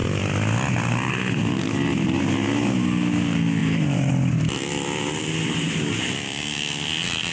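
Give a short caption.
Dirt bike engines revving on a dirt track, the pitch climbing and falling as the bikes accelerate and shift.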